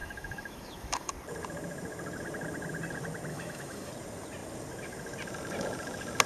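A rapid, evenly pulsing insect trill at one steady pitch, coming in stretches, with a few sharp clicks and snaps, the loudest near the end.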